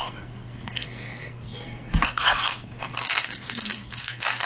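Foil wrapper of a Yu-Gi-Oh booster pack crinkling and tearing as it is opened by hand, starting about one and a half seconds in and growing louder.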